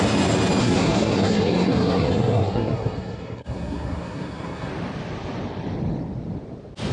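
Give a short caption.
Jet airliner passing low overhead as it climbs out after takeoff.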